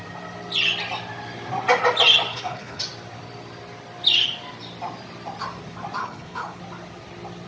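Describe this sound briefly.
Birds calling.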